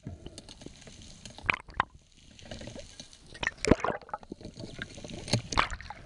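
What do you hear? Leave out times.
Underwater sound picked up by the camera: water gurgling and moving, with many irregular knocks and clicks throughout.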